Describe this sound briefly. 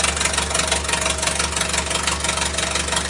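Heavy engine sound like a diesel tractor running steadily with a rapid even pulse.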